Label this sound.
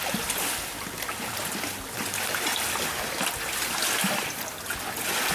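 sea waves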